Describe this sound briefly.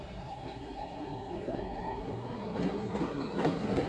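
R160 subway train accelerating out of an underground station.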